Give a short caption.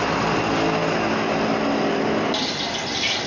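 Steady rushing noise.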